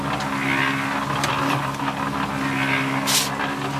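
A motor running steadily with a low hum, with a hiss above it that swells and fades about every two seconds. A short sharp scrape or clatter comes about three seconds in.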